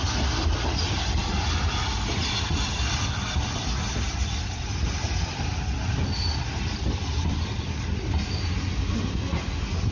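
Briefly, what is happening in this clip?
Heritage train passing slowly: carriage wheels clicking over rail joints with a low rumble.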